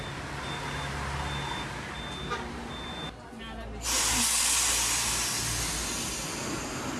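Bus diesel engine running low with a high beep sounding in short repeated pulses. About three seconds in, the beeping stops and the sound dips. Then a loud rush of air starts, like an air-brake release, and fades over the next couple of seconds.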